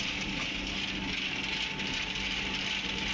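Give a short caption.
Machinery running steadily.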